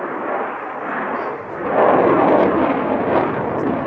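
F-16AM Fighting Falcon's Pratt & Whitney F100 turbofan running in afterburner as the jet manoeuvres overhead, a rushing jet noise that swells about two seconds in and eases off near the end.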